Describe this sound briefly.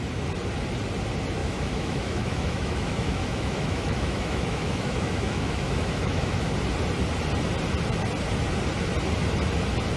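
Steady rush of floodwater pouring through the raised spillway gates of a reservoir dam.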